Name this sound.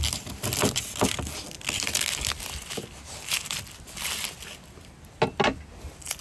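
garlic peeling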